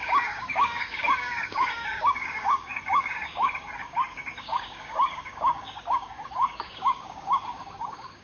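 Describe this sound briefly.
White-breasted waterhen calls.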